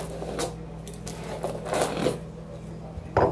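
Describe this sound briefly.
Long hair rustling as it is brushed and gathered by hand, in a run of short scratchy strokes.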